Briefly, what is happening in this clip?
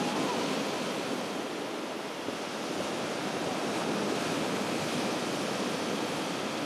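Sea surf washing onto a beach.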